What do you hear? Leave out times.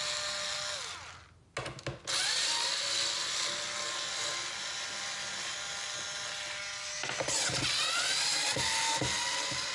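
Cordless screwdriver backing out bumper bolts on a Onewheel XR, one bolt after another.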